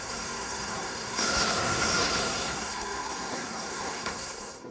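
Bandsaw blade cutting through a melamine-faced particleboard scrap in a test cut of the fence's drift setting: a loud, dense rasp that gets louder with a thin squealing tone about one and a half seconds in, then dies away near the end.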